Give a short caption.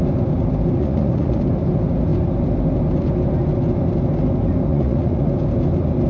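Steady cabin noise of a Boeing 737-800 in flight, heard from a window seat: a continuous low roar of its CFM56 jet engines and the air rushing past the fuselage, with a steady low hum underneath.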